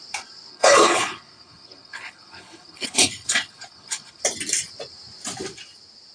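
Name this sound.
steel bowl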